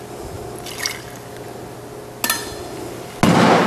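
A glass liqueur bottle and a metal jigger clinking and knocking on a glass tabletop while cherry liqueur is measured out for a cocktail. There is a faint clink about a second in, then a sharp knock, then a louder knock near the end that rings briefly.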